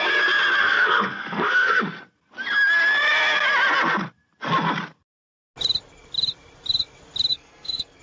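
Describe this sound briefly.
Horses neighing and whinnying in several long calls.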